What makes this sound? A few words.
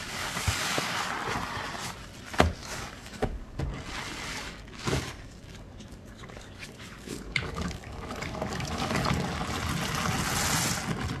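sponge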